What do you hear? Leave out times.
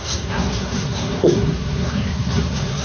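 Whiteboard marker scratching faintly across a whiteboard in short strokes as words are written.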